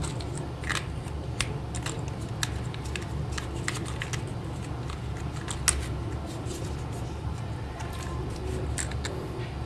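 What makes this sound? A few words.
plastic toy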